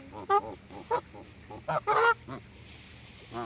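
Canada geese honking at close range: a series of short calls, the loudest cluster about one and a half seconds in.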